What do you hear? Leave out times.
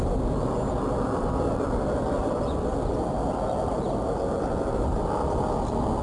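Steady low outdoor rumble of ambient noise, even in level throughout.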